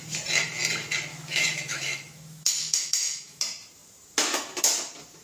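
A metal spoon stirs cumin seeds in oil in a metal kadhai, scraping and clinking against the pan for about two and a half seconds. Then come several sharp metal knocks, the loudest pair near the end.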